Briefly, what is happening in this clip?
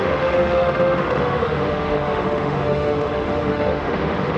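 UH-60 Black Hawk helicopter hovering, its rotors and twin turboshaft engines running steadily with a held whine over the rotor noise.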